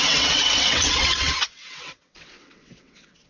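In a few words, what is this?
power tool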